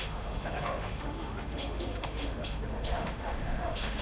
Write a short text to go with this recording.
This recording was captured with a Sony PCM-D100 at the city marketplace on a Friday when the usual market trade was taking place.